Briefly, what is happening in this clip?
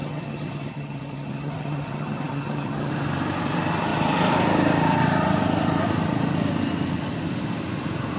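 Passing vehicles.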